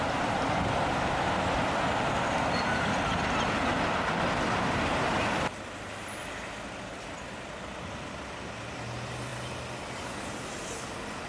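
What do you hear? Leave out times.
Road traffic at a junction: cars and small single-deck buses moving through, with a steady traffic noise.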